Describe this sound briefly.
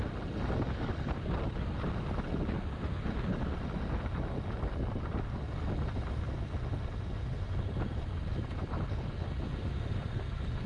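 A motorcycle on the move: its engine running steadily under the rush of road and wind noise, with a strong low rumble.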